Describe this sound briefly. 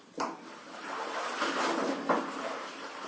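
Soapy water splashing and dripping in a plastic washtub as laundry is squeezed out and worked by hand, coming in several swells.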